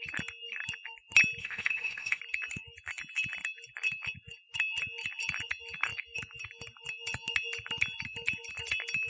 2022-01-14-tongue-held-bell-2
Holding a metal bell by its tongue, I’m rhytmically shaking it to make this sound. Reminds sleigh bells a bit. Sound of a couple of links joining the tongue to the bell body is prominent.
Recorded with Redmi Note 5 phone, denoised and filtered bogus sub bass in Audacity.
metal-bell, small-bell, jingling, sleigh, bell, rhythmic